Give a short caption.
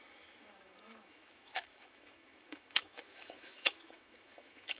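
A person chewing with the mouth open while eating fried fish and rice by hand.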